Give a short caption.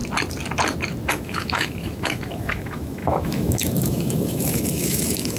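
Close-miked chewing of a cronut, a croissant-dough doughnut, with its flaky glazed layers crunching in many quick small crackles throughout.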